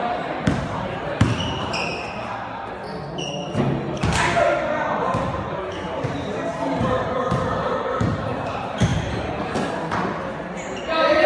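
A basketball bouncing on a hard gym floor, a knock every second or so, with short high sneaker squeaks and players' voices echoing in the hall.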